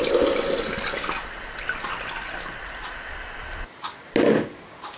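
Brine pouring from a plastic bowl into a large glass jar of pickles: a faint, even trickle that dies away after about four seconds. Just after it, a single short, sharp knock.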